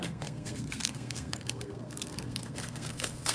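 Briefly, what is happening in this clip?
Crinkling and rustling from the camera rubbing against blouse fabric, a dense run of small clicks and crackles.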